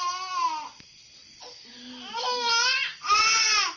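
Baby squealing in long, high-pitched vocal calls: one falling squeal that ends about a second in, then two more in the second half, the last the loudest.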